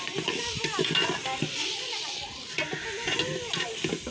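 A metal spoon stirring and scraping halwa in an aluminium pot, with irregular clinks and scrapes against the pot. A steady sizzle of the cooking mixture runs underneath.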